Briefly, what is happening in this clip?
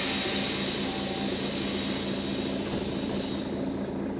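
Mercedes-Benz Citaro city bus.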